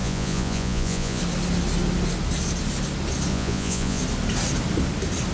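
Marker pen writing on a whiteboard: faint, quick scratchy strokes as a word is written, over a low steady hum.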